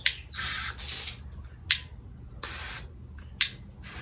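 Garden hose spray nozzle squeezed in several short bursts, each a brief hiss of water spray lasting under a second, the last one near the end the loudest.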